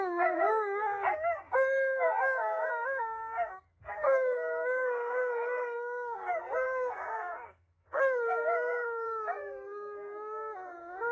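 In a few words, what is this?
dog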